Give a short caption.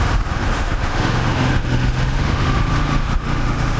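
Motorcycle engine running steadily while riding along a road, heard from the pillion seat with wind noise on the microphone.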